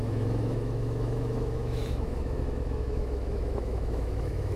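Yamaha Ténéré 700's parallel-twin engine running steadily while the motorcycle is ridden, its note dipping slightly about two seconds in.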